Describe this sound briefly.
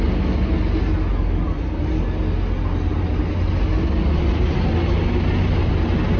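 Rear-mounted Scania DC9 five-cylinder diesel of a Scania K230UB bus running under way, heard from the rear of the passenger cabin, with road noise.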